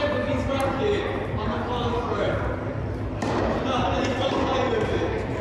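A tennis ball bouncing on an indoor court, with one sharp knock standing out about three seconds in. The knocks echo around a large hall.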